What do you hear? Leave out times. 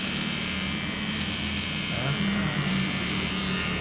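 Kemei electric hair trimmer buzzing steadily as it cuts a sideburn, its hum wavering slightly in pitch as the blade moves through the hair.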